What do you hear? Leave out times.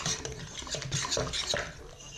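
Danish dough whisk stirring flour into a wet mixture in a glass bowl: repeated scraping strokes of the metal coil through the flour and against the glass.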